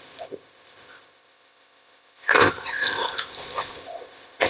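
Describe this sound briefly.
A man eating rice and noodles: chewing and slurping mouthfuls in short clustered bursts.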